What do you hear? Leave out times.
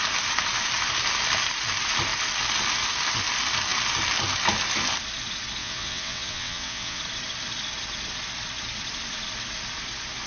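Dried radish greens sizzling in a hot nonstick frying pan while being stirred with a wooden spatula.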